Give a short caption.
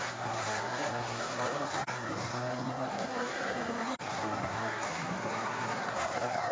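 Several banger racing cars' engines running and revving on the track together, with some tyre squeal.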